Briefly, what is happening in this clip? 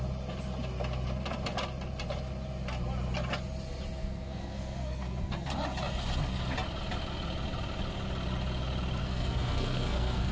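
Diesel engines of a JCB 3DX backhoe loader and a John Deere tractor running.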